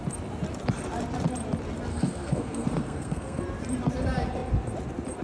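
Footsteps of a crowd walking on stone paving: a scatter of sharp, irregular heel clicks, several a second, over a steady hubbub of background voices.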